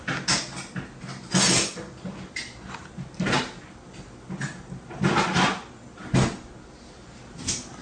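Toddler's spoon and fingers clinking and scraping in a stainless steel bowl while she eats. About half a dozen irregular knocks and short scrapes, the longest scrapes about one and a half seconds and five seconds in.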